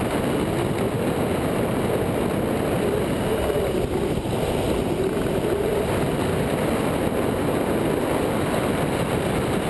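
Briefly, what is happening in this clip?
Steady rush of airflow over a wing-mounted camera in hang glider flight, with a faint hum that wavers slowly up and down in pitch.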